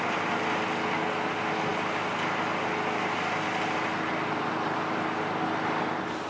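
A CSX freight train's diesel locomotives approaching from a distance: a steady drone with several low engine tones held throughout.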